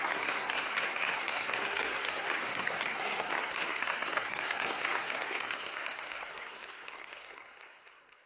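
Audience applauding: dense, steady clapping that fades away over the last few seconds.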